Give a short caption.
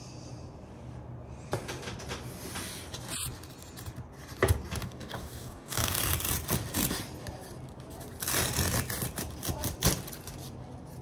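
Cardboard and paper packaging of a watch box handled by hand: rustling, sliding and scraping of card, with frequent sharp clicks and taps.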